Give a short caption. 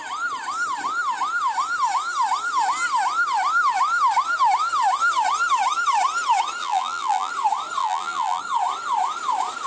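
Fire truck siren in a fast yelp.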